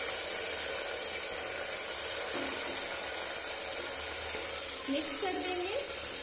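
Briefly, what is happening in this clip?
Finely chopped tomatoes sizzling loudly in hot oil in a pressure cooker.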